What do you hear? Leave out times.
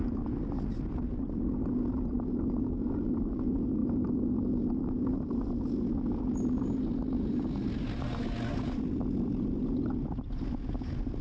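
Wind and road noise on the microphone of a camera riding on a bicycle: a steady low rumble.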